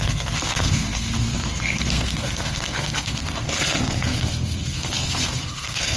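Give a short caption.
Plastic sack rustling and crackling as white powder is shaken out of it onto dry feed in a concrete pot.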